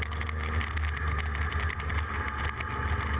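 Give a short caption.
Motorcycle at road speed, recorded onboard: a steady engine drone under loud, deep wind rumble on the microphone.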